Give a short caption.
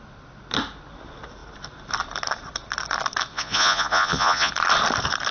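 A hockey card pack's wrapper being torn open and crinkled in the hands.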